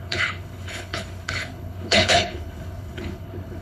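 Kitchen clatter: a string of short, irregular knocks and clinks of utensils and cookware being handled, the loudest about two seconds in.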